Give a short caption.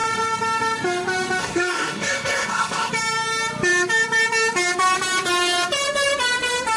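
A tour bus's 'basuri' telolet horn playing a tune: a run of loud, quickly changing horn notes.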